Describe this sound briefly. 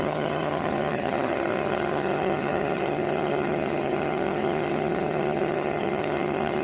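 John Deere 322 garden tractor's three-cylinder engine running steadily at working speed as the tractor pushes gravel with its front blade, its pitch shifting slightly a few times.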